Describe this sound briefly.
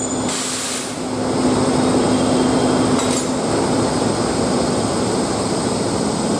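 Steady hum and whine of an EF65 electric locomotive and 12 series coaches standing coupled at a platform.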